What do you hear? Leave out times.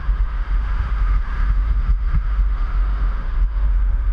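Wind rushing over the microphone of a camera skiing downhill, a steady low rumble, with the hiss of skis sliding on snow.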